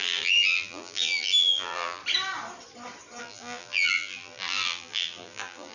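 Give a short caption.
Javan myna (jalak kebo) singing a long, varied run of chirps, squawks and whistles, broken only by short pauses.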